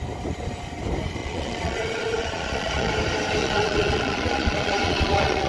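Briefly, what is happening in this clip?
A Thameslink Class 700 electric multiple unit pulls into the platform and slows, growing steadily louder as it draws near. It gives a whine of several steady tones over a low rumble.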